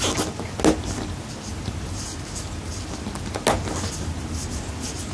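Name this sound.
watch movement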